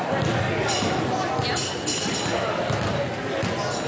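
Basketballs bouncing on a hardwood gym floor, faint irregular thumps, with voices chattering in the background.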